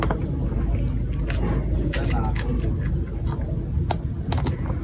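A toddler chewing crunchy snack crackers: faint, scattered crunches and clicks, the sharpest about two seconds in.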